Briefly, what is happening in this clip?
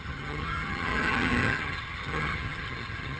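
Snowmobile engine running at speed, its pitch climbing and dropping again and again as the throttle is opened and eased, over a steady rushing noise.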